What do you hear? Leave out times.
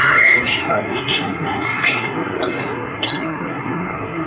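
Caged domestic canary giving short, falling chirps at irregular intervals.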